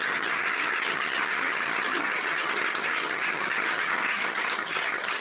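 Audience applauding, starting all at once and beginning to die down near the end.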